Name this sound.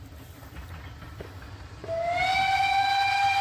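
steam locomotive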